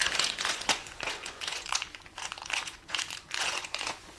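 Small clear plastic packet crinkling as it is handled and opened, in a run of short, irregular rustles.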